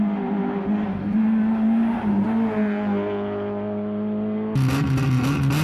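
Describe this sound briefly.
Rally car engines at full throttle, the revs climbing and dropping again and again with gear changes and lifts for the corners.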